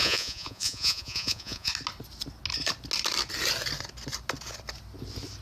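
Scratchy rustling and several sharp clicks as a small plastic roach bait station is handled and pressed down onto a vinyl floor. The sounds thin out toward the end.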